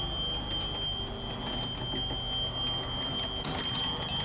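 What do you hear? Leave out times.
Electric drive of a radio-controlled toolbox cart running as it rolls over concrete: a steady machine whir with a thin high whine. A few sharp knocks come through it.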